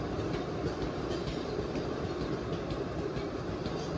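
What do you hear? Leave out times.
Loaded sugarcane bins of a narrow-gauge cane train rolling past: a steady rumble with the steel wheels clicking over the rail joints.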